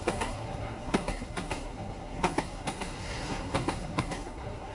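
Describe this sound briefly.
Passenger train coaches passing close by at speed. The wheel sets clack over rail joints in quick pairs again and again, over a continuous rushing rumble with a steady tone underneath.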